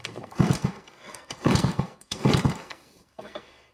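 Kick-starter of a Barton Falcon scooter's 1PE40QMB two-stroke engine kicked three times, about a second apart, each stroke a mechanical thunk as the engine turns over. The engine spins without compression because the spark plug is out for a spark test.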